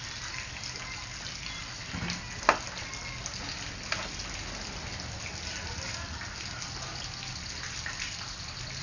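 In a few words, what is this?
background noise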